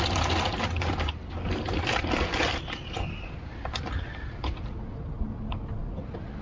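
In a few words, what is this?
vinyl sticker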